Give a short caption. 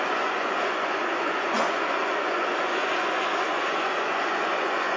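Homemade propane burner running in a small coffee-can forge: a steady, loud rush of gas and flame.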